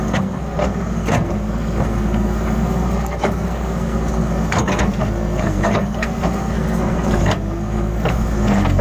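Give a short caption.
Case N Series backhoe loader's diesel engine running steadily under hydraulic load, its pitch dipping and recovering now and then as the backhoe arm works. Sharp clanks and knocks come through repeatedly, most often in the first two-thirds, as the bucket digs into the earth bank.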